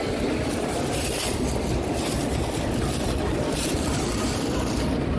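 Wind buffeting the microphone: an uneven low rumble, with a sharp click about one and a half seconds in.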